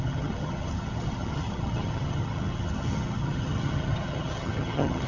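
Steady low background hum with no speech, and a brief rush of noise near the end.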